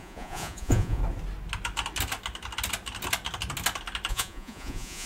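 A soft thump, then a rapid run of light clicks for about three seconds, with one more click near the end.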